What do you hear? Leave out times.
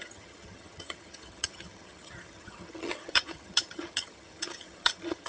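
Close-up eating sounds: scattered small clicks and crunches of food being handled and chewed, with a light tap of utensils on dishes.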